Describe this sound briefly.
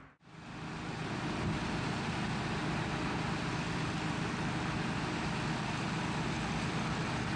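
Road vehicle engines and traffic noise.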